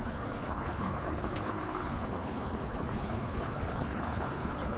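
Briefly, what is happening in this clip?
BMW ActiveHybrid 3's turbocharged straight-six accelerating hard along a straight.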